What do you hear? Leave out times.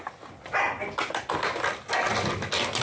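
A litter of ten-week-old Belgian Malinois puppies playing rough, with short yips and growls among quick clicks and scrapes of scuffling.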